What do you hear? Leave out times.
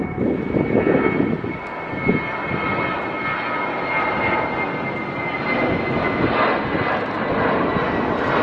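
Airbus A320-family twin-jet airliner climbing out after takeoff: a loud steady jet engine roar with a high fan whine that slowly falls in pitch as the aircraft moves away.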